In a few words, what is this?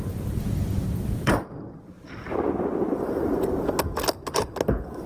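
rifle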